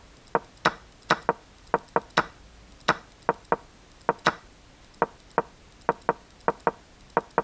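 Chess.com's wooden move sounds, a short knock for each move, as a game replay is stepped through one move at a time. About twenty knocks come at irregular spacing, two or three a second, some of them sharper and brighter than the rest.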